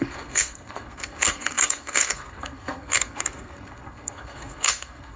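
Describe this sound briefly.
Yulong V2 Magnetic 3x3 speedcube being turned quickly by hand: rapid runs of clacking plastic layer turns in irregular bursts, with short pauses between.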